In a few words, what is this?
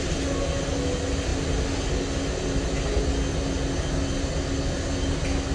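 room noise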